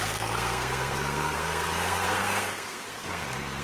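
Off-road rally 4x4's engine under power, its pitch climbing slowly for about two and a half seconds, then falling away near three seconds and running steadier.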